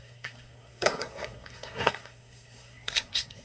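A handful of light, separate metallic clicks and scrapes from locking pliers (vise grips) being fitted and clamped onto the liftgate glass strut, over a faint steady low hum.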